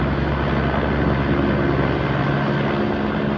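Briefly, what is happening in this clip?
A firefighting helicopter's rotor and turbine engine, a steady low drone that grows steadily louder as the helicopter comes closer.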